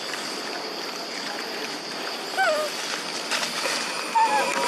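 Young long-tailed macaques giving short pitched squeaking calls, one about halfway through and another near the end, with a few sharp clicks, over a steady high outdoor hum.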